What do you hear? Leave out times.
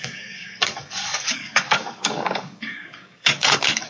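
A deck of cards shuffled by hand: a run of sharp clicks and snaps of card edges.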